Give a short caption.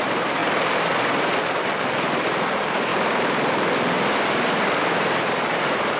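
CH-53E Super Stallion heavy-lift helicopter running on the ground.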